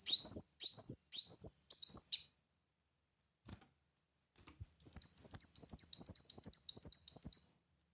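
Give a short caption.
Ruby-cheeked sunbird (kolibri muncang) singing.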